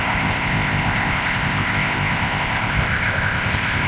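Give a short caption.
Tracked combine harvester running steadily while cutting corn: a continuous engine drone with a steady high whine from the machine.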